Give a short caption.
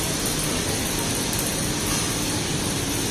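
Steady background din of a shop interior: a continuous low rumble and hiss with no distinct events.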